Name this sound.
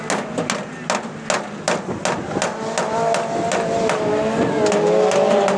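hammer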